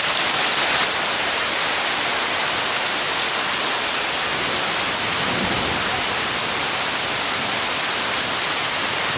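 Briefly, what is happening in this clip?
Steady rain falling, an even hiss throughout.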